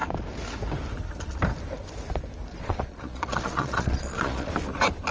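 Nylon zip ties being threaded and pulled through their locking heads to hold a plastic module to a bracket: scattered small clicks and handling noises, with a quicker run of clicks near the end as a tie is drawn tight.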